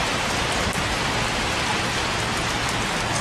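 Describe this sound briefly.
Steady rain falling on a station platform and track, with scattered sharp drip taps.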